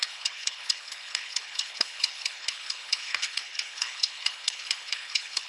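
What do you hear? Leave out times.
Clockwork escapement of a mechanical wind-up kitchen timer ticking in a rapid, even rhythm, faint and steady as it counts down.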